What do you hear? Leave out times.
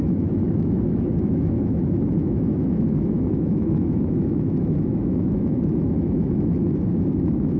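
Steady, loud low roar in the cabin of a Boeing 737-800 rolling down the runway just after touchdown: its CFM56 engines and the rushing air heard through the window seat over the wing.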